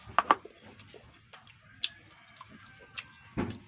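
Plastic food containers and chopsticks handled on a table: two sharp clicks about half a second in, a few lighter taps, and a dull thump near the end as one tub is set down and another picked up.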